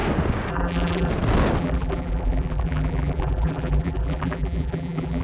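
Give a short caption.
Road noise of a moving vehicle, a steady low rumble, with wind buffeting the microphone.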